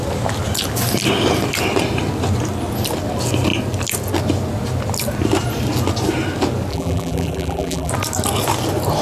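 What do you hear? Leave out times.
A person biting and chewing a samosa close to the microphone: scattered crunches, crackles and wet mouth clicks of the crisp fried pastry, over a low steady hum.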